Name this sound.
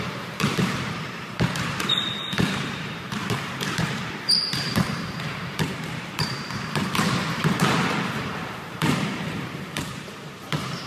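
basketball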